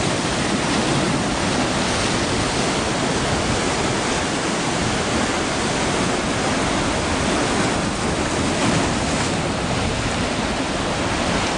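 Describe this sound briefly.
Sea surf breaking and washing over rocks: a steady rush of water, with wind buffeting the microphone.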